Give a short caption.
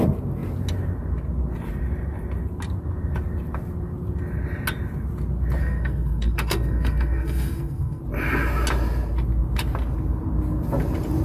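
Light metallic clinks, taps and scrapes of a mechanical fuel pump and its mounting bolts being fumbled into place by hand against a Pontiac 350 V8's block, in short irregular clicks over a faint low hum.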